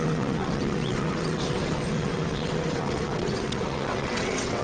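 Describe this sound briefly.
Welsh Terrier puppies play-fighting on dirt and straw: scuffling and scratching with a few faint short yips, over a steady low hum.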